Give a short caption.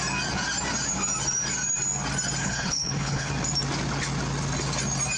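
Diesel engines of asphalt paving machinery running steadily, a continuous low drone under a dense mechanical clatter.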